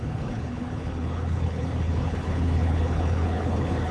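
A steady low hum, like an engine or machinery running, under a constant background din.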